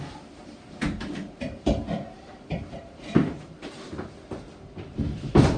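A handful of irregular knocks and clunks, like a wooden hatch or door being handled; the loudest comes near the end.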